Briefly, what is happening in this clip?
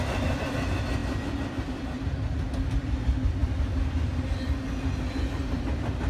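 Train rolling past, its railcars' wheels rumbling and clattering over the track under a steady low hum.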